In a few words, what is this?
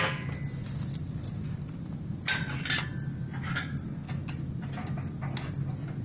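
book cart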